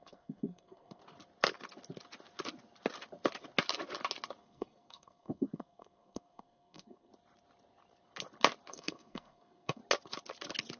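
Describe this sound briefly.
Old tape and sheathing being cut and peeled off an aged automotive wiring harness by gloved hands.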